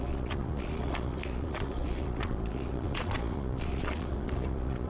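Paper pages of a Quran being leafed through: soft rustles and several short, crisp page clicks over a steady low hum.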